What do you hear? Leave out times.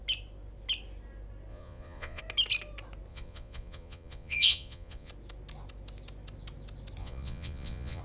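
Fischer's lovebird chirping.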